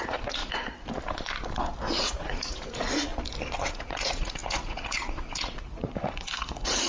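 Close-miked chewing and biting as a person eats pork knuckle and rice, a run of irregular mouth clicks and smacks.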